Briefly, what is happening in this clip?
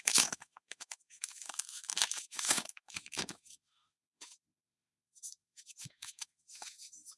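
Foil Pokémon trading-card booster pack wrapper crinkling and tearing in irregular bursts as it is opened by hand.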